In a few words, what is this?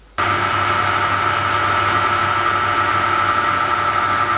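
lathe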